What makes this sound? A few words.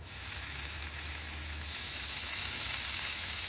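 griddle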